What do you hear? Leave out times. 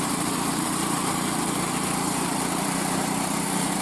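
Small single-cylinder gas engine driving a homemade motorized snow sled, running steadily under load, its pitch shifting slightly now and then.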